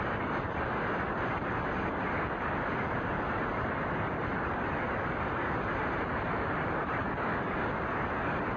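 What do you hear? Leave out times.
An audience applauding: dense, steady clapping that runs on without a break.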